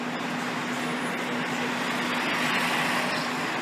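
Diesel engine of a fire engine running with a steady drone as the rig pulls out of the firehouse onto the street.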